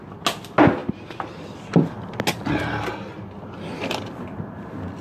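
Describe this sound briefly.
Irregular knocks, bumps and rubbing from a phone being handled and moved about.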